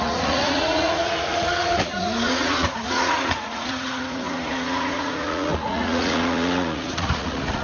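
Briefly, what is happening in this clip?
Turbocharged 1JZ straight-six in a BMW E46 drift car revving hard and repeatedly.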